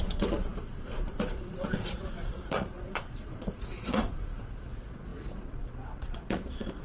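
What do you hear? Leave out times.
Cardboard card box being handled and opened: irregular rubbing, knocks and clicks of packaging on the table.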